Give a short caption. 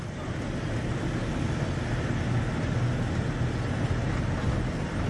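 Safari vehicle on the move, heard from inside the cabin: steady engine and road noise.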